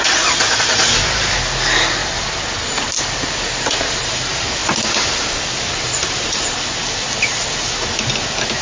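Sharp clicks and knocks of tools and metal trolling-motor parts being handled during disassembly, a handful of separate strikes, over a low steady hum.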